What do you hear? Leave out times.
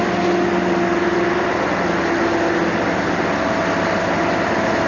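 A ship's engine running under a steady rushing noise.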